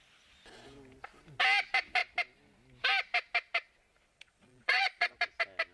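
Hand-blown duck call sounding two runs of quacks about three seconds apart, each a long loud note followed by about four short, quick notes.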